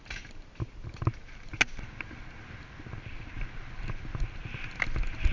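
Mountain bike riding fast over a dirt singletrack: tyres on the dirt and the bike rattling, with scattered knocks over bumps that get louder and more frequent near the end.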